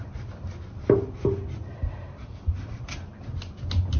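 Kitchen knife scraping and peeling the rind off a pumpkin wedge in a quick, irregular series of short strokes.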